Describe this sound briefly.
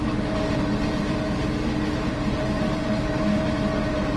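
Tümosan 9115 tractor's diesel engine working under load, driving a Çelmak two-row silage harvester that chops maize and blows it into a trailer: a steady, unbroken machine drone with a constant hum.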